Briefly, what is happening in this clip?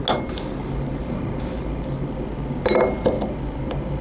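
Metal spoon scooping salt in a ceramic dish: a few light clicks and scrapes.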